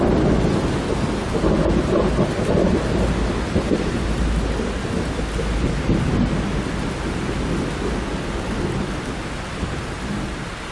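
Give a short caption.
Steady rain.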